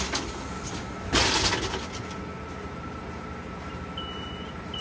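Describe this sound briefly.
Inside a Solaris Urbino 12 IV city bus standing at a stop: the engine idles steadily under a constant high whine, with several short hissing bursts and a few pairs of short high beeps.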